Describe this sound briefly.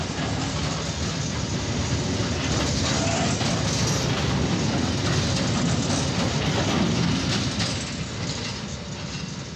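Freight train of tank wagons rolling past: the wheels clatter over rail joints.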